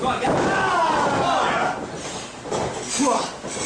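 Shouting voices of a small ringside crowd and wrestlers, with a heavy thud of a wrestler being slammed onto the wrestling ring mat.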